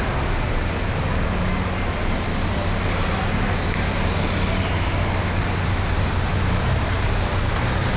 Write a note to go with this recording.
walking on the Road, Traffic Sound, Various shops sound, Into convenience store, Sony PCM D50+ Soundman OKM II